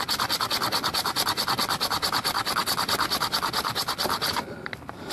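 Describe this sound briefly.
Deer leg bone being ground back and forth on an abrasive stone to flatten it into blank stock for points: fast, even rasping strokes.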